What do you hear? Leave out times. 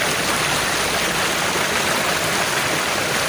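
Water running steadily through a shallow ditch, a continuous even rush of flowing water.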